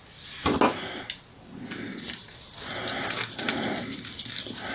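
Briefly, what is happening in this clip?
Tiny screws being driven into the plastic housing of a Nokia 6310i with a small hand screwdriver.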